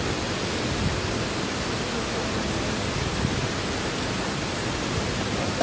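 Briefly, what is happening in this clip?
Steady, even hiss of a hushed diving hall's background noise.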